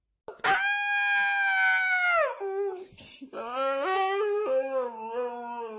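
Husky howling: a long, high, held howl that drops in pitch at its end, then a lower, wavering howl of about three seconds.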